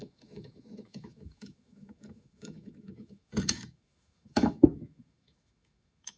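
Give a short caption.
Small metal clicks and scrapes of a screwdriver working the brass needle seat out of a Motorcraft 2150 carburetor body.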